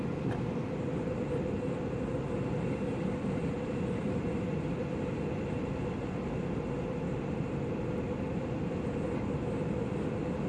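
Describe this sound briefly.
Steady road and engine noise heard inside a moving car.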